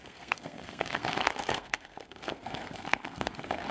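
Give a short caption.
Paper mailer envelope and plastic bubble wrap crinkling and rustling as the packaging is torn open and pulled apart by hand, a continuous irregular run of crackles.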